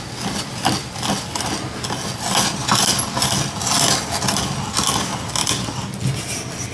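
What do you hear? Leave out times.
Vintage crank hand drill boring a 3/4-inch spade bit into a block of wood: irregular scraping and clicking as the bit cuts.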